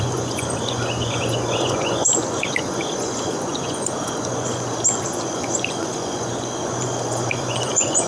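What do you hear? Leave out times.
Squirrel chewing and cracking seeds and peanut shells.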